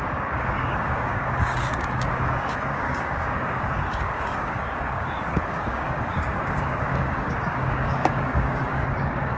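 Steady rush of traffic from a nearby freeway, with a low engine hum that comes and goes and a few faint clicks.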